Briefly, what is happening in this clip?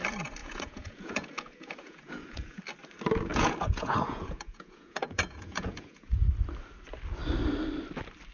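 Mountain bike descending a rough dirt trail: irregular clattering and knocking from the bike going over bumps and loose ground, with low buffeting thumps of wind on the camera microphone.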